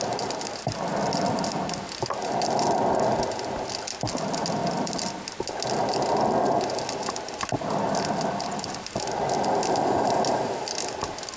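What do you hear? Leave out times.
Scuba diver breathing underwater through a regulator.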